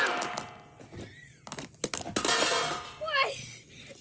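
Plastic toy plates clattering as they are knocked down, in two bursts about two and a half seconds apart, each ringing briefly as the plates settle; the first, at the very start, is the loudest.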